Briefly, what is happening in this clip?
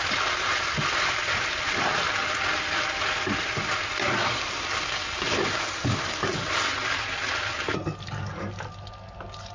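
Fusilli in minced-meat tomato sauce sizzling in a nonstick frying pan, with scattered knocks and scrapes of utensils against the pan as it is stirred.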